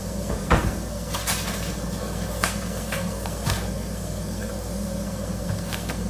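Kitchen cupboard doors and things inside them handled: a handful of sharp clicks and knocks, the loudest just under a second in. Underneath is a steady faint hiss of cheese sticks in spring-roll wrappers frying in shallow oil, and a low hum.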